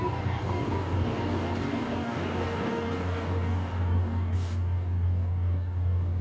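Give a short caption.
VIA Rail F40PH-3 diesel locomotive and its passenger train passing close by at speed, a steady low drone under the rumble of the passing cars.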